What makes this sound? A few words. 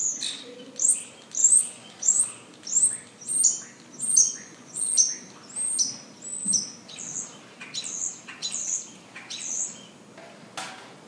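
bird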